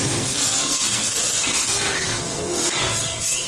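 Whiteboard being wiped clean with a duster: repeated short rubbing strokes across the board, with a sharp click near the end.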